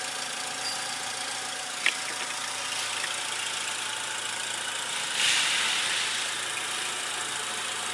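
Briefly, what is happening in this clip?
Renault Scenic's 1.6-litre K4M 16-valve four-cylinder petrol engine idling steadily.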